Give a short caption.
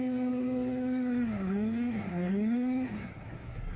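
2000 Polaris Indy 500 snowmobile's two-stroke engine pulling away.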